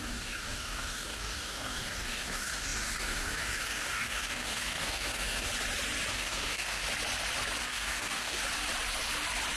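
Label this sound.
running water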